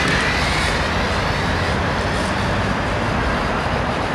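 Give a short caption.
Zip-line pulley running along a steel cable.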